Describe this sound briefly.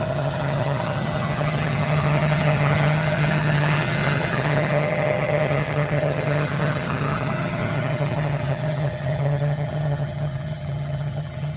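Tractor diesel engine running steadily under load while pulling a tine cultivator through stubble, with a wavering whine over the low drone.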